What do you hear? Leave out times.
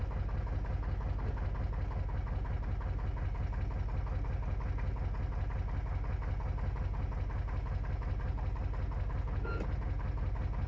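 Torpedo TX55A tractor's diesel engine running steadily at a constant speed with an even, rapid knocking rhythm.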